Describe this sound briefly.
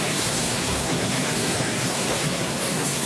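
Steady factory noise from an automatic table-knife forging line: a loud, continuous rushing hum with no separate blows standing out.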